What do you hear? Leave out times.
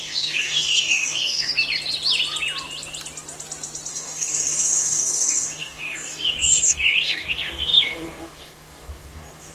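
Mixed birdsong: several small birds chirping and twittering in waves, with quieter gaps between, and a high thin buzzing trill that comes and goes.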